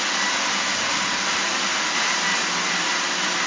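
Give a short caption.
Sawmill headrig running.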